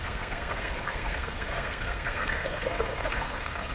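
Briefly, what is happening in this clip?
Underwater ambience picked up through an action camera's waterproof housing: a faint, steady crackle with scattered clicks.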